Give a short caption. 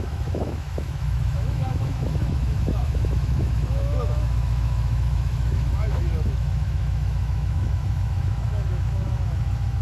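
Supercharged Chevrolet C10 short-bed pickup's engine running at a loud, lumpy idle with occasional blips.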